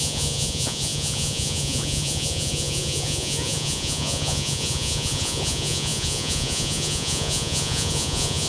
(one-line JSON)
{"title": "Tamsui River, Tamsui Dist., New Taipei City - Sitting in the river", "date": "2015-07-18 06:56:00", "description": "On the river bank, Acoustic wave water, Cicadas cry\nZoom H2n MS+XY", "latitude": "25.17", "longitude": "121.44", "altitude": "10", "timezone": "Asia/Taipei"}